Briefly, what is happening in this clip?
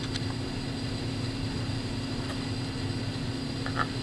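Steady low machine hum with a constant tone.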